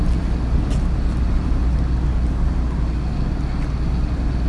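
Steady low drone of a moored ferry's diesel engines running at the berth, even and unbroken, with a faint high whine above it.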